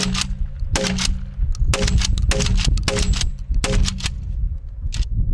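Remington TAC-14 DM pump-action shotgun fired rapidly at a close target, about six loud shots less than a second apart, stopping about four seconds in. The loads are slugs, and the magazine is emptied.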